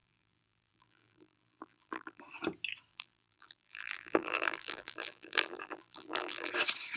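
A few sharp clicks as the binder clip holding the book's pages is taken off, then a long stretch of paper crackling and rustling as the book's pages are handled and turned.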